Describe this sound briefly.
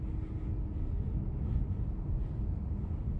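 Wind rumbling steadily against the microphone of a handheld phone.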